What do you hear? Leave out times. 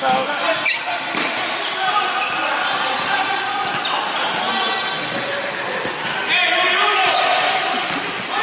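Basketball game in a gym: the ball bouncing on the court among repeated sharp knocks, under continual spectator shouting and chatter, echoing in a large hall.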